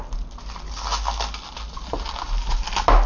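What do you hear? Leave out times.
Crinkling and crackling with a few sharp clicks.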